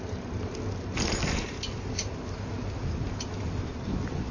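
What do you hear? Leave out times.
Wind buffeting and road rumble on a bicycle-mounted action camera while riding, with light rattling clicks from the bike.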